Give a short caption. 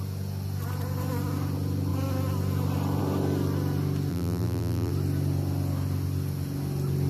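Honeybees buzzing in flight at close range.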